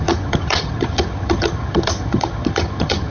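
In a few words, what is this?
slime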